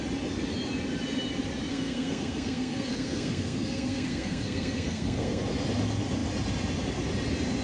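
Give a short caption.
A freight train of empty intermodal well cars rolling steadily past: a continuous rumble of steel wheels on rail with clickety-clack over the rail joints and faint, brief wheel squeals.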